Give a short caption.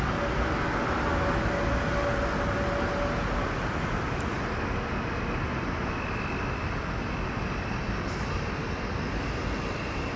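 Jet engines of a Boeing 787-8 Dreamliner climbing away after takeoff: a steady rumble with engine tones that slowly fade.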